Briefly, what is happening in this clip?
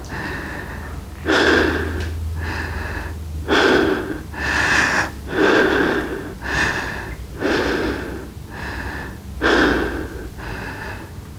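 A person breathing in and out, close up.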